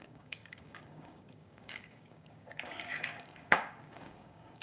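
White-shelled eggs being cracked on the rim of a glass bowl and broken open into it: a few light taps of shell on glass, then a sharp crack about three and a half seconds in and another near the end.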